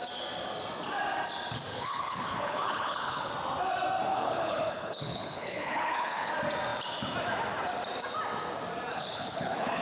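A basketball bouncing on a gym court amid the steady din of voices calling out, echoing in a large indoor hall.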